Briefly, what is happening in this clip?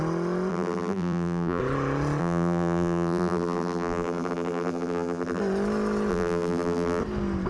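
Car engine being driven hard, heard from inside the open cabin.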